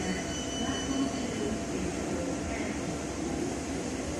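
Tyne and Wear Metro train standing at the platform close by, giving off a steady hum and hiss from its onboard equipment. A few faint steady tones die away about a second in.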